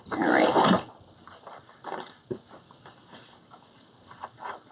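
Ribbon rustling as it is handled and folded: a half-second rustle ending in a sharp knock about a second in, then faint scattered rustles and ticks.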